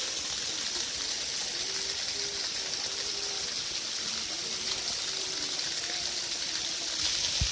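Steady rush of flowing water, a stream or small waterfall, with faint wavering tones underneath. Near the end it grows a little louder and there is a low thump.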